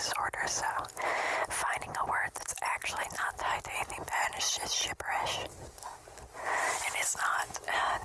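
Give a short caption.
A woman whispering close into a microphone, deliberately unintelligible: a steady run of breathy, hissing syllables with no clear words and only brief pauses.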